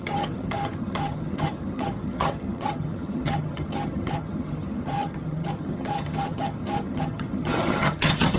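Desktop printer printing a page: a long run of short mechanical clicks and ticks, about two or three a second, as the print head works. A louder stretch of mechanical noise follows near the end as the printed sheet is pushed out.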